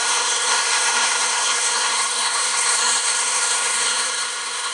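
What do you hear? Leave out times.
Benchtop bandsaw running and cutting a thick wooden board along a curve, a steady machine whine over the noise of the blade in the wood.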